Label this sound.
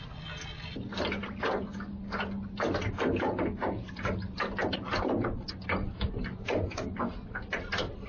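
knocking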